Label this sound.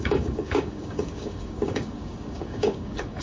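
screwdriver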